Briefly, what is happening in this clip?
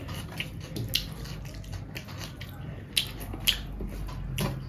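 A person chewing a mouthful of rice and moong dal, with many small, scattered wet clicks from the mouth.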